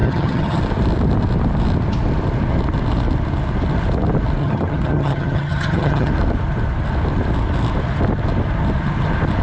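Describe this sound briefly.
Steady wind rush on a GoPro's microphone while a road bicycle is ridden, with road and tyre noise underneath.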